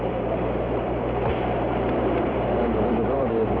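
Steady hiss-like broadcast background noise with a low hum under it, and faint voices coming up in the background near the end.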